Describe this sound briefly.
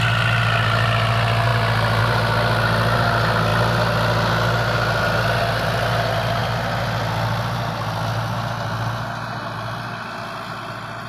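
Kubota L5018 tractor's diesel engine running under load while its rear rotary tiller churns dry paddy soil.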